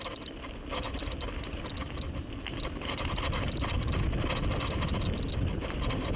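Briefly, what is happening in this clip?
Mountain bike rolling fast down a dirt singletrack, heard from a helmet camera.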